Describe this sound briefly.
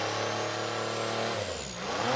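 Turbocharged Detroit Diesel two-stroke engine revved up from idle.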